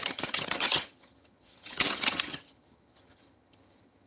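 A deck of tarot cards being riffle-shuffled twice. The first rapid flutter of cards lasts about a second, and a second, shorter one comes about two seconds in.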